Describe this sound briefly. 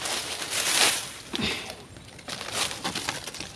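Dry leaves and brush rustling and crackling underfoot and by hand.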